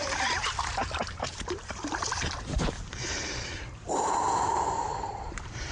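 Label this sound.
fish splashing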